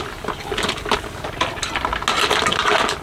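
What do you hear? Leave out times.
Utensils and dishes clinking and scraping in quick succession.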